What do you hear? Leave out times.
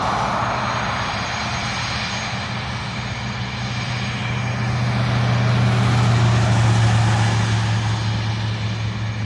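Dassault Falcon 50's three turbofan engines running with a steady whine and low hum as the jet rolls slowly along the runway.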